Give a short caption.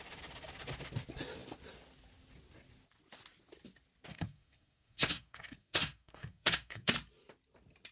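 Pneumatic brad nailer firing, a dozen or more sharp shots, often in quick pairs, driving brads into a glued wooden batten.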